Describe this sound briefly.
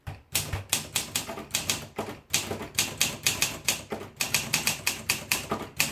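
Olympia manual portable typewriter being typed on: fast runs of sharp clacking keystrokes broken by a few short pauses.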